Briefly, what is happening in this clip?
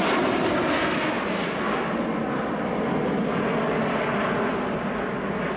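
Dassault Rafale C fighter's twin M88 turbofan jet engines at display power: a loud, steady rush of jet noise.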